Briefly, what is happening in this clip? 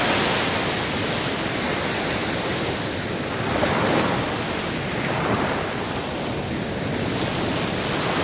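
Ocean surf.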